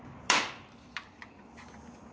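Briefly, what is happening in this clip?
Plastic fender-flare clips being pried out of a Jeep body with a trim clip removal tool: a few sharp clicks and snaps.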